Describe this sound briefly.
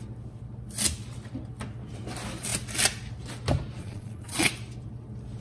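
Turnip greens and collard leaves being torn off their stems by hand.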